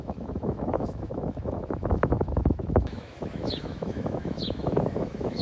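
Wind buffeting the microphone in irregular gusts at the waterfront. About halfway through, it gives way to a quieter outdoor background with a faint high chirp repeating about once a second.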